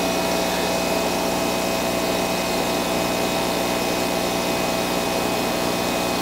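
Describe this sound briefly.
A steady mechanical hum made of several steady tones.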